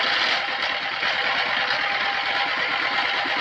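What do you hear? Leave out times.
Single-cylinder diesel engine of a walking power tiller running steadily, with the fast, even knock of its firing strokes.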